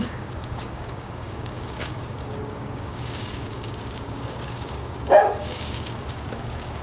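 Ham and cheese sandwich sizzling on a cast iron griddle grate in a covered grill, with fine crackling over a low steady hum. One short, louder sound about five seconds in.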